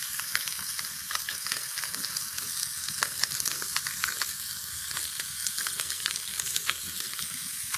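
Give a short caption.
Oil sizzling and crackling steadily around masala-coated whole fish shallow-frying in a flat pan, with many fine spits and pops.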